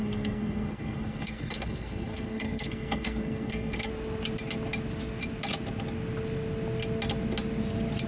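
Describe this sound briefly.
Lug nuts being tightened onto wheel studs: a scatter of sharp, irregular metallic clicks and clinks as the nuts and the lug wrench knock against the studs and the steel wheel. A faint steady hum runs underneath.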